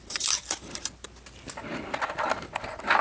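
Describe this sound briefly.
Hands handling wiring and a roll of tape while the old Teeces lights are stripped out of an R2-D2 dome.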